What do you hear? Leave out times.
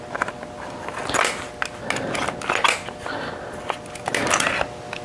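Smith & Wesson M&P pistol being reassembled: scattered metal clicks and clacks as the slide goes onto the frame and is handled.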